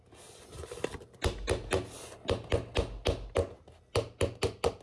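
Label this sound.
metal tapping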